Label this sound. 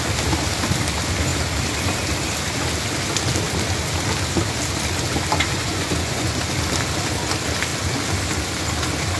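rain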